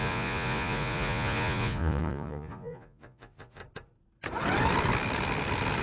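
John Deere L120 riding mower's electric starter cranking the engine twice without it firing: a steady crank that winds down about one and a half seconds in, a quick run of sharp clicks, then the starter spinning up again with a rising whine. With the kill wires reconnected there is no spark, which points to one of the safety switches.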